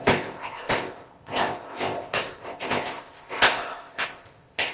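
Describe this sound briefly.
A metal clip being worked into a hollow steel door frame: irregular metallic clicks, knocks and scrapes of the clip against the frame.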